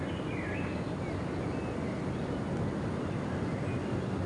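Outdoor background noise: a faint steady low hum and hiss, with a few faint bird chirps near the start.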